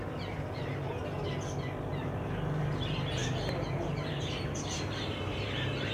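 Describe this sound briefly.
Small birds chirping in many short, quick calls, over a steady low hum.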